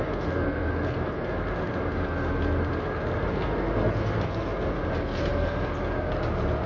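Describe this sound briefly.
Steady drone of a moving city bus heard from inside: low engine hum and road noise, with a faint high whine held throughout.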